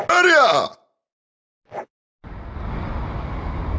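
A loud, short voiced exclamation falling in pitch, then silence and a brief blip. From about two and a half seconds in, a steady low rumble of vehicle and street traffic noise begins.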